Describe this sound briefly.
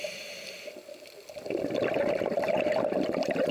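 A scuba diver's regulator breathing, heard through an underwater camera.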